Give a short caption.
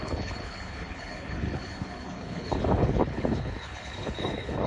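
GBRF Class 66 diesel locomotive moving slowly towards the listener.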